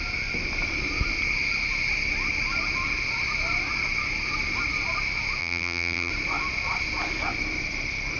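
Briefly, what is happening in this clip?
A steady chorus of calling frogs: an unbroken high trill, with faint scattered calls under it.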